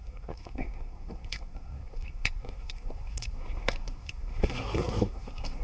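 A person sipping a hot eggnog latte from a paper cup: small wet mouth clicks and slurps, with a longer breathy swallow or exhale about four and a half seconds in.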